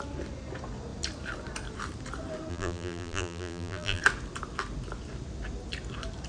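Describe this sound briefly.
Close-miked chewing of mouthfuls of black sesame seeds: a dense, irregular run of small sharp crunches and crackles, with a few louder crunches scattered through.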